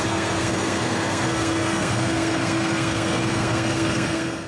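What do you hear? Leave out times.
Twin-turboprop airliner's engines running as it taxis.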